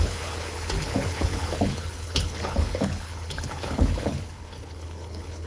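Chicken curry gravy, with yogurt and cashew paste just added, sizzling in a pot while a spoon stirs it, with scattered scrapes and clicks of the spoon against the pot. The sizzle drops quieter about four seconds in.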